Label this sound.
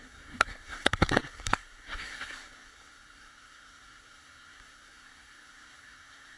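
boat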